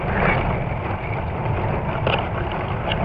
Isle of Mull, UK - Elderberry Tree
I sat under this tree in a comfortable chair for most of my visit to Mull overlooking the loch. As the weather changed throughout the day and night I made recordings of the environment. The tide came in and out various winds arrived along with all the birds and animals visiting the shore. To the left of me were a line of pine trees that sang even with the slightest of breezes, and to the left was a hillside with a series of small waterfalls running down its slope. I became aware of the sounds the branches of the tree were making in the various winds and used a pair of contact mics to make the recording. Sony M10.
Scotland, United Kingdom